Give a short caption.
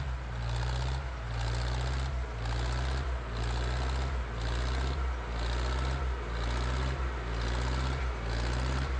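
A John Deere 1010 crawler dozer's carbureted gasoline engine running under load as the machine works dirt.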